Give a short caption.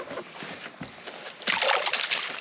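Water splashing and sloshing beside a kayak as a hooked bass is fought and brought to the boat.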